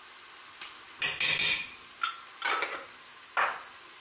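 Steel spoon knocking and scraping against a stainless steel pressure cooker as ginger-garlic paste is tapped off into the pot: a quick cluster of sharp metal clanks about a second in, then three more single knocks, some with a brief ring.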